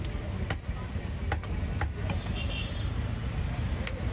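Butcher's cleaver chopping goat meat on a wooden chopping block: a handful of sharp chops at irregular intervals, over a steady low background rumble.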